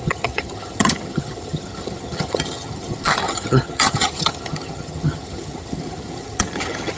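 Sharp clicks and knocks at irregular intervals: a quick run of about six light ticks near the start, and the loudest knock about three seconds in.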